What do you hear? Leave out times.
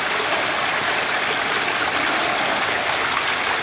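Steady rushing of running water, even and unbroken, with no calls or knocks standing out.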